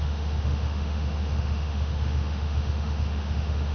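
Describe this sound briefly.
An engine running steadily, a low, even hum that holds unchanged throughout.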